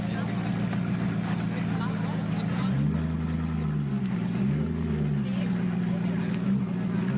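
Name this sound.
car engine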